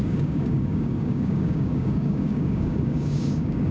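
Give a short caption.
Airbus A350-900 cabin noise while taxiing: the steady low rumble of its Rolls-Royce Trent XWB engines at taxi thrust with the cabin air, heard from a window seat beside the engine.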